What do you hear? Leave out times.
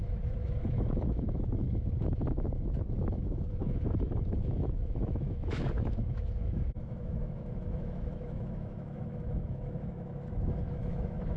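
Small skiff's outboard motor running steadily.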